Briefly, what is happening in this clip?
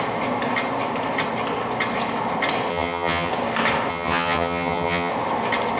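A steady, fast mechanical rattle, like a small machine running.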